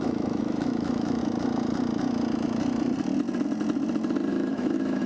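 Dirt bike engine running steadily as it is ridden along a dirt trail, heard on board the bike, its pitch wavering only slightly.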